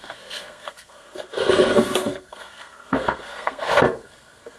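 Pine nested trays and blocks handled on a wooden workbench: a scrape of wood sliding on wood, then two sharp knocks of wood set down on wood about a second apart, the second the loudest.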